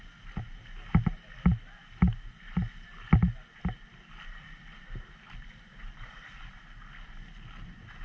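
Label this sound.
camera handling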